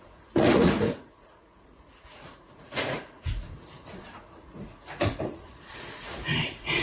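A series of knocks and clatters of things being handled. The first, about half a second in, is the loudest; softer ones follow at irregular intervals.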